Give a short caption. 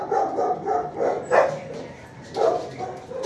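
Shelter dogs barking continuously in a kennel block, the barks of several dogs overlapping into a dense, unbroken din.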